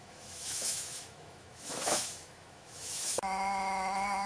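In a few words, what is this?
cat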